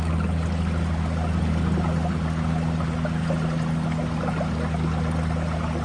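Creek water running steadily, with a steady low hum underneath.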